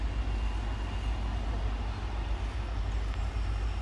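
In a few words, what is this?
diesel locomotive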